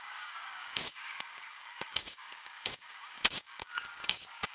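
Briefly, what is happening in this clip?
Irregular crackling, snapping and crinkling of vinyl wrap film and its paper backing as the backing is peeled away and the film is worked down by hand onto a truck door, with many sharp clicks at uneven intervals.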